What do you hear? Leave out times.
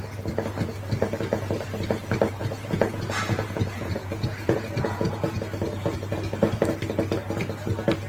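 Pencil tip rubbed rapidly back and forth against the metal pull-tab of a drink can.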